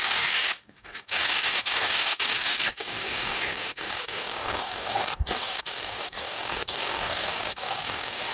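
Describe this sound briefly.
Aerosol brake cleaner sprayed through a straw nozzle into the honed cylinder bores of an engine block, flushing out the honing cuttings.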